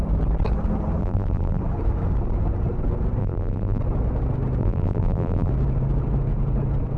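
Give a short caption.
Vehicle engine running while driving, its low hum rising and falling slightly in pitch, under steady road and wind noise.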